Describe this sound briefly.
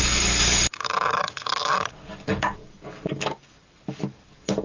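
Small electric motors driving propellers.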